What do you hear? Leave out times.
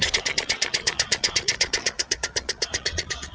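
Fingers scratching rapidly through a cat's fur on its lower back and tail base.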